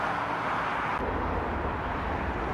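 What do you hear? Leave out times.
Boeing 767-300ER's two General Electric CF6-80 turbofan engines running at taxi power: a steady rushing jet noise.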